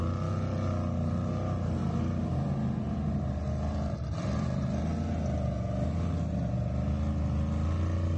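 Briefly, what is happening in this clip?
Formula offroad buggy's engine running loud at full throttle. It holds steady high revs for most of the climb.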